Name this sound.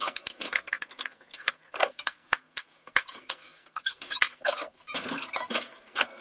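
mitre guillotine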